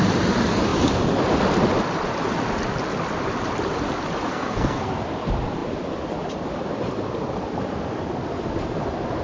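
Small creek's water rushing steadily, a continuous even rush that is a little louder for the first two seconds.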